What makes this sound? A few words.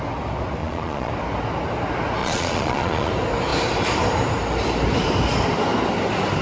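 subway train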